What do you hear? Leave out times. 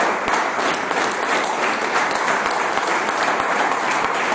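Audience applauding steadily, many hands clapping at once in a dense, even patter.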